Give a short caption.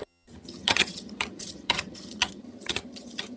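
Packaged snacks and drinks being set one by one into clear plastic bins and a woven basket: a long run of light taps and clacks.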